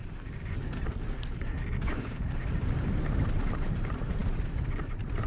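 Wind buffeting a helmet-mounted camera's microphone as a mountain bike descends a loose dirt and gravel trail at speed. Tyres crunch on the gravel, with small scattered clicks and rattles from the bike.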